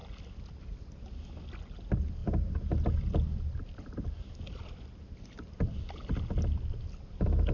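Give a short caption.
Kayak paddle strokes on calm sea water: the blades dip and splash, and water drips off them in short clicks.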